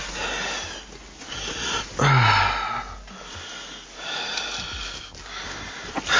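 A man breathing hard after fighting and landing a big pike: about four heavy, breathy exhales. The loudest, about two seconds in, starts with a short voiced groan.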